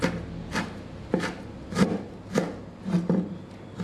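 Chef's knife chopping red curly chillies finely on a thick wooden chopping board: sharp knocks of the blade on the wood, about two a second.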